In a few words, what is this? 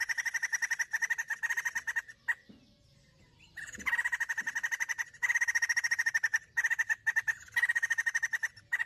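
laughingthrush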